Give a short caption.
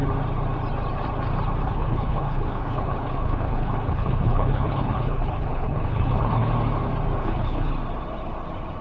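A motor vehicle's engine idling steadily with a low hum.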